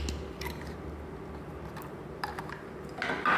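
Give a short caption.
Store-bought slime being handled with bare hands: a plastic tub opened and the slime stretched and dropped into a glass bowl, giving about ten sharp, sticky pops and squelches spread through the stretch.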